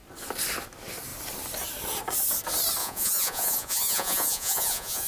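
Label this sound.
fishing pole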